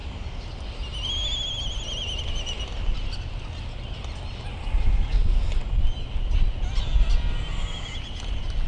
Laysan albatross soundscape ... Sand Island ... Midway Atoll ... laysan albatross calls and bill clapperings ... bonin petrel and white tern calls ... open lavalier mics ... warm with slight breeze ...